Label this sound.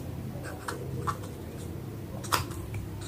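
marker pen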